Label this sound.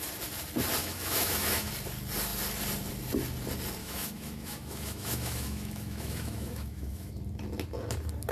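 handbag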